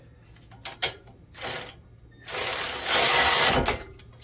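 Cordless electric ratchet driving a brake caliper bolt in: a short spin about one and a half seconds in, then a longer run of about a second and a half that is the loudest sound, stopping near the end. A light click comes about a second in.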